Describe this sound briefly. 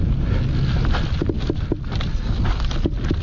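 Mountain bike rolling over a dry dirt trail, picked up by the ride camera: a steady low rumble of tyres and wind buffeting the microphone, with scattered clicks and knocks as the bike jolts over the ground.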